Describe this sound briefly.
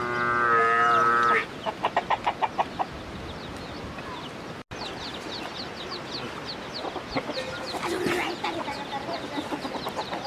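Farmyard fowl.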